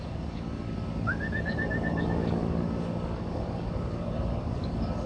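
A bird calls once, a rising note followed by a quick run of about eight notes at one pitch, about a second in, over a steady low rumble with faint chirps from other birds.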